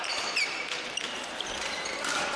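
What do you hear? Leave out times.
Echoing badminton-hall sound: sharp racket hits on shuttlecocks, a few louder than the rest, short high shoe squeaks on the court floor, and voices in the background.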